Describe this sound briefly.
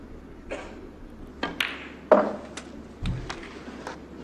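Snooker balls clicking: the cue tip striking the cue ball and balls knocking together, a string of short sharp clicks over a quiet hall.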